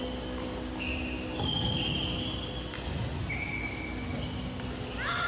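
Shoes squeaking in short high squeals on an indoor badminton court as players move and lunge, with sharp racket-on-shuttlecock hits every second or so. A steady low hum runs underneath.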